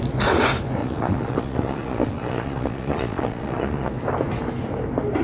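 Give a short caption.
A person slurping stir-fried instant noodles off chopsticks: three slurps.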